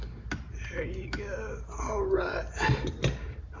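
A few sharp clicks and taps from a hex driver and small RC parts being handled and set down, with quiet muttered speech in the middle.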